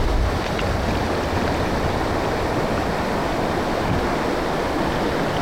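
Steady rush of river water flowing over the riffles, with a couple of faint clicks.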